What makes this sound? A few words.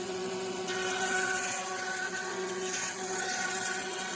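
router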